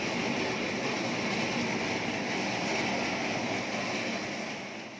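Steady machinery noise, an even rumble and hiss with no clear rhythm, fading out in the last second.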